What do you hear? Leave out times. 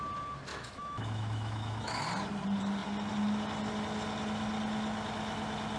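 The Mack EM6-300 six-cylinder turbo diesel of a 1987 Mack RS686LS dump truck running.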